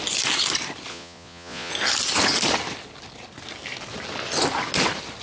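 Kale leaves rustling as they are snapped off their stems by hand, in three short bursts about two seconds apart.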